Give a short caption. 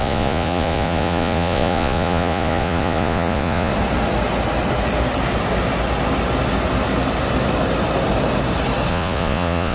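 Truck-mounted road sweeper at work: a steady, loud mechanical drone from the engine and suction fan, with a faint steady whine, as the rotating gutter brush sweeps a layer of dirt off paving.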